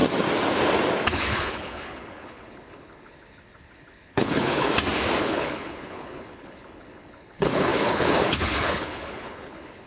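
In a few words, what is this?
firework cake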